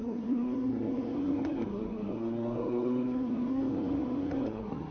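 Twin-turbo C8 Corvette's built LT2 V8 accelerating under load, heard from inside the cabin: the engine note climbs steadily, falls sharply at an upshift of the dual-clutch gearbox about one and a half seconds in, then climbs again to a second upshift near the end.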